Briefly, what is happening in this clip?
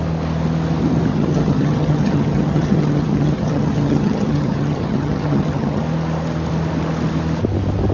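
Motor launch's outboard engine running at a steady speed, with wind buffeting the microphone and water noise.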